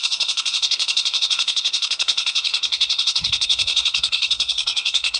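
Small songbird's rapid, continuous high-pitched chattering trill, about a dozen notes a second without a break.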